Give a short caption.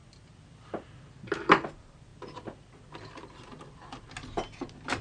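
Scattered clicks and knocks of a VHS recorder's metal chassis and underside circuit board being handled and lifted away to reach the mechanism.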